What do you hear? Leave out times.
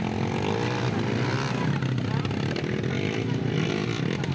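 Several small underbone motorcycle engines revving and running, with crowd voices throughout.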